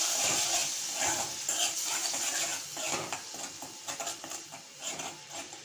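Ground onion paste sizzling in oil in a hammered aluminium kadai while a metal spoon stirs and scrapes against the pan, the onions being sautéed. The sizzle slowly dies down while the spoon scrapes and clinks on.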